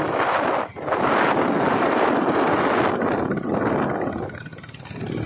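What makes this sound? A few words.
vehicle engine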